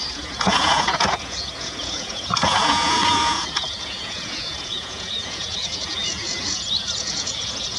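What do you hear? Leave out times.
Songbirds singing, a chorus of high, quick chirping and warbling phrases over a faint steady hiss.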